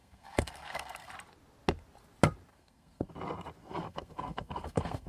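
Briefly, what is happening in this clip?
Old Polish hand drill's crank turned by hand.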